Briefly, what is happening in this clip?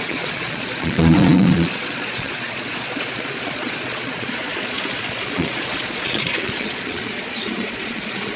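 Steady rush of running water, even and unbroken.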